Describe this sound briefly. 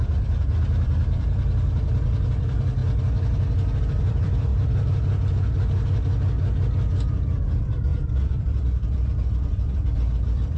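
International Harvester 915 combine's 345 International V8 running steadily from inside the cab, warming up just after being brought back to life after years of sitting.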